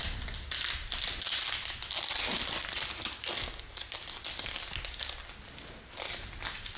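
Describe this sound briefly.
Foil wrapper of an Upper Deck hockey card pack crinkling and tearing as it is opened by hand, in faint, scattered crackles.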